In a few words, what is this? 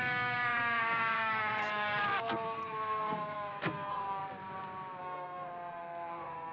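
siren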